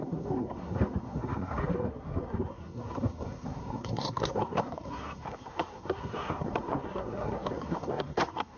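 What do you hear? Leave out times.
Wind rumbling on a handheld camera's microphone, with scattered clicks and knocks as leaves and branches brush against the camera.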